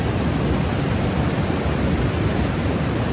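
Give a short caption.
Granite Falls rushing steadily: white water cascading over broad granite slabs.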